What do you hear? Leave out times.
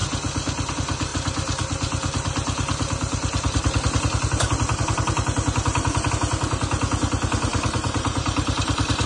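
Kentavr MB 1010DE-6 walk-behind tractor's single-cylinder diesel engine running under load with a steady rapid knock, as the drive wheels spin and dig through snow-covered ground into wet peat.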